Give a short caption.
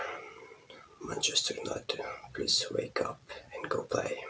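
A man whispering quietly close to the microphone, with sharp hissed consonants.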